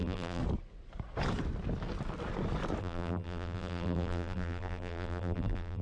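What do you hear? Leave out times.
Wind buffeting the microphone during a mountain bike ride, with a few knocks and thuds from the bike over rough trail.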